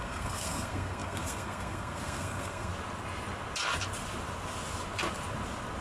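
Steady low rumble of a Renfe AVE S-102 (Talgo 350) high-speed train running, heard from inside the coach. A brief rushing hiss comes about three and a half seconds in and a sharp click about a second and a half later.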